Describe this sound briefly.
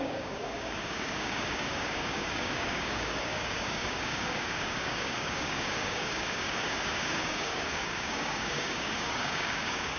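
Heavy typhoon rain pouring steadily onto a flooded pavement and road, a dense even hiss.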